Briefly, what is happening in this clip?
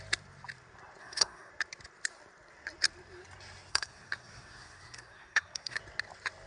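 Irregular sharp clicks and scrapes of a ribbed steel rod (rebar) prying at an oyster's shell to open it.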